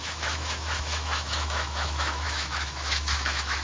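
Stiff-bristled scrub brush scrubbing a pinto foal's wet, soapy coat in quick, even strokes, about four a second.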